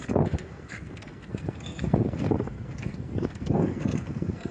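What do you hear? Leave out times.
Cottonseed oil mill machinery running, with frequent short clicks and clanks over an uneven rumble, mixed with people talking.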